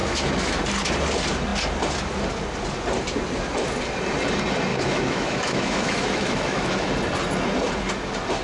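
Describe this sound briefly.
Passenger train pulling out of a station, its coaches rolling past close by with a rattle of wheel clicks and knocks over the rails.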